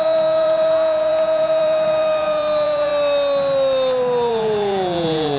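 A football commentator's long drawn-out goal cry, "gooool", held loud on one steady note for several seconds, then sliding down in pitch near the end.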